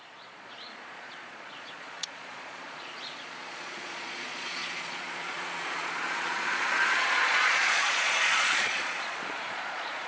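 A passing vehicle: its noise grows steadily louder, peaks about six and a half to eight and a half seconds in, then eases off a little.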